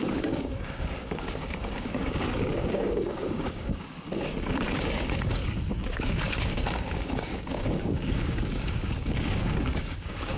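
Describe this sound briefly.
2020 Norco Sight full-suspension mountain bike riding fast down a dirt trail: tyres rolling over dirt and roots, with the bike's chain and frame rattling and clattering at every bump. Wind noise on the microphone runs underneath.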